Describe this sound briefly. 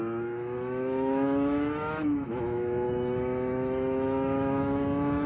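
Kawasaki Ninja RR 150's two-stroke single-cylinder engine accelerating hard.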